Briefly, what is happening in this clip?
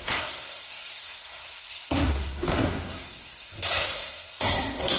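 Chicken frying in hot oil in a pan on a gas stove, a steady sizzle throughout.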